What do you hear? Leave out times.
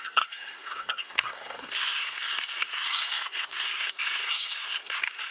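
Hand work on a cassette stove's metal parts.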